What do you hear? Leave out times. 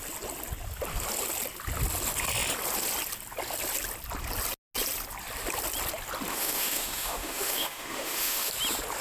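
Shallow river water sloshing and splashing around legs as people wade through it, broken by a few brief silent gaps.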